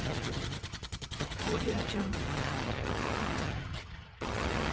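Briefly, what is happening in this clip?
Gunfight of machine guns, rifles and pistols firing together: a dense, continuous mix of overlapping shots.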